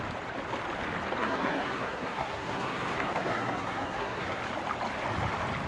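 Steady hiss of small waves washing on a sandy shore, mixed with breeze.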